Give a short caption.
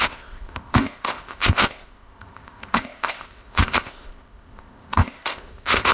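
Spring-powered pump-action airsoft shotgun, firing three BBs per shot, shot repeatedly.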